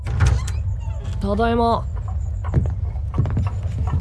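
A short spoken line about halfway through, over a steady low rumble with a few faint clicks.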